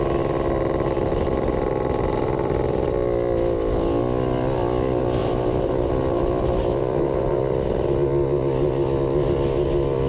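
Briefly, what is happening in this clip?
Engine of an off-road vehicle running steadily under load while driving across soft sand.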